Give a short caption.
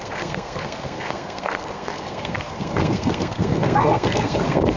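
Footsteps crunching on gravel and dry leaves as a person walks with dogs.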